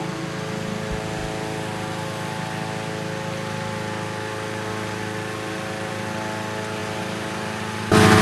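An engine running with a steady hum. Near the end, a much louder engine rumble cuts in suddenly and carries on.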